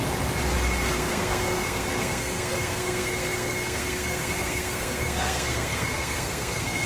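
Steady drone of car-wash machinery with a faint high whine and a lower hum, cutting off suddenly near the end.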